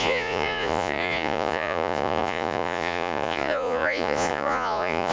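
People's voices calling out in drawn-out, wavering shouts several times, over a steady haze of street noise.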